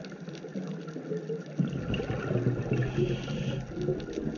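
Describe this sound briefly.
A diver breathing through a scuba regulator underwater: a short hiss on each inhale.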